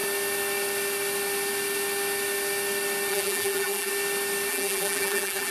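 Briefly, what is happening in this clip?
Stone CNC router spindle running with a steady high whine while its engraving bit cuts into a ceramic tile, the cutting noise swelling a few times.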